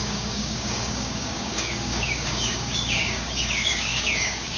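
Steady rain pattering on shallow floodwater, with a bird giving a rapid series of short, falling chirps, about three a second, from about one and a half seconds in. A low steady hum lies underneath.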